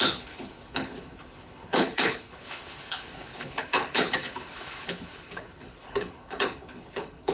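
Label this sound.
boiler parts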